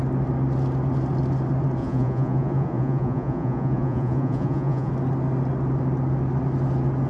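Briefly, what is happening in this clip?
Steady in-flight cabin noise of a Boeing 737-9 MAX, its CFM LEAP-1B turbofans giving a constant low hum under a broad rush of air.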